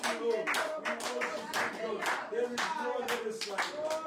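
Several people clapping their hands in a steady rhythm, about two claps a second, with voices rising and falling under the claps.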